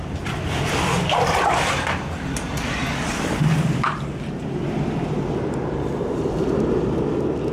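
Someone wading through standing floodwater in a concrete bunker room, the water sloshing and swishing around their legs. There is a sharp knock about three and a half seconds in.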